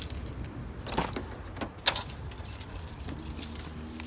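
A ring of keys jangling in the hand while a car door handle is pulled and the door swung open, with several sharp clicks and a loud latch clack about two seconds in. A low rumble runs underneath.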